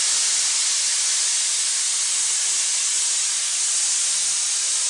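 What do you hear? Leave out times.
A steam locomotive venting steam in a loud, steady hiss, with no exhaust beats.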